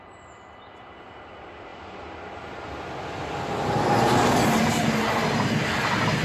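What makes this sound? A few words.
train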